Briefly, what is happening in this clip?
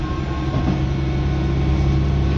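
Diesel railcar under way, heard from inside the cabin: a low engine drone over the train's running noise.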